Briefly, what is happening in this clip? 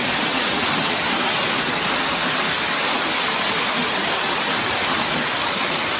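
Heavy hail pelting down on paving and terrace, a loud, steady hiss of countless hailstones striking.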